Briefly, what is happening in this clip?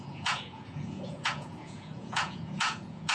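Kitchen knife chopping garlic on a wooden cutting board.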